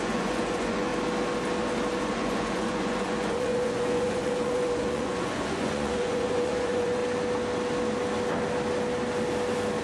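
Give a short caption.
Floating fish feed extruder plant running: loud, steady machine noise with a constant whine.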